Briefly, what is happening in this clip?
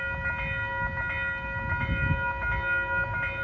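Railroad crossing warning bell ringing steadily as the crossing gates lower and stay down.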